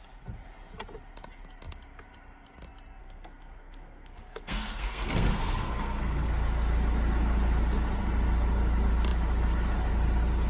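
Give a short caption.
Opel Astra H 1.7 CDTI four-cylinder diesel started from cold.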